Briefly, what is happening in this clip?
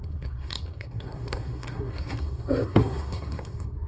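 Plastic snack wrappers crinkling and rustling as hands sort through packaged snacks.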